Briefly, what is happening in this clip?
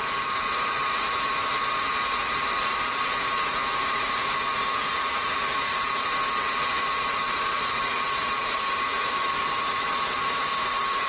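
Aciera F1 milling machine's spindle running with a small end mill cutting a copper watch case, a steady whine with the hiss of the cut.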